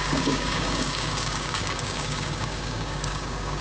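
Egg vellayappam batter sizzling faintly and steadily in a well-heated iron appam pan as it is swirled to spread.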